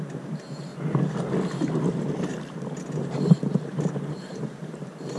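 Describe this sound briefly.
Water sloshing and splashing around a drift boat's hull and oars as it is rowed on a river.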